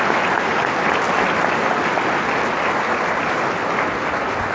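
A large audience applauding: a steady, dense round of clapping with a few single claps standing out.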